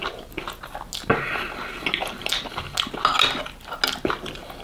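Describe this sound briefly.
A metal spoon clinking and scraping against a terracotta bowl as stew is scooped onto a piece of flatbread.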